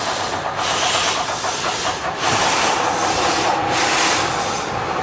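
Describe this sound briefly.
Narrow-gauge Garratt steam locomotive standing and hissing steam steadily.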